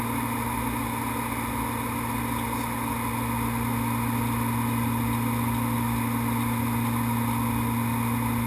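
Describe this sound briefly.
Twin turboprop engines and propellers of a Beechcraft King Air 100 droning steadily in cruise flight, heard from inside the cockpit. A deep, even propeller hum carries a fainter, higher whine over it.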